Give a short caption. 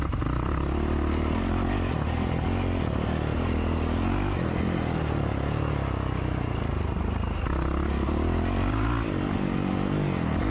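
Yamaha YFZ450R quad's single-cylinder four-stroke engine, loud and close, revving up and falling back over and over as the throttle is worked between corners, with occasional knocks from the machine over rough ground.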